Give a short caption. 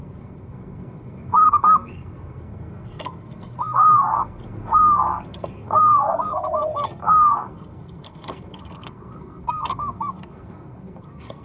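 Zebra dove (perkutut) cooing.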